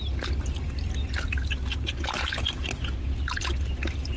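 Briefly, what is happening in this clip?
Hands sloshing and splashing in a shallow muddy puddle while groping for fish, in irregular small splashes and drips.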